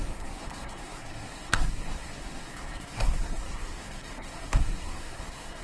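Computer mouse clicking: four single clicks about a second and a half apart, over a faint steady hum.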